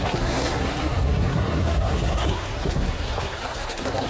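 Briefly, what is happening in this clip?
Shallow surf water washing and splashing as a snapper is let go in the wash, with many small splashes.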